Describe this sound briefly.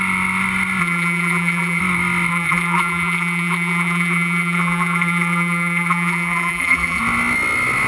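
Kawasaki Z750's inline-four engine at track speed, heard close from a camera on its crash bung, under constant wind rush.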